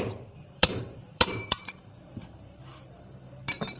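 Hand hammer striking a steel chisel held against an iron sickle blade, four ringing metal blows in the first two seconds, then a few lighter metal clinks near the end as the hammer and tools are set down.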